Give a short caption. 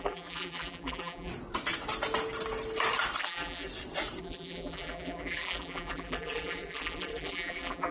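A Hot Wheels blister pack, a cardboard card with a plastic bubble, being torn and peeled open by hand.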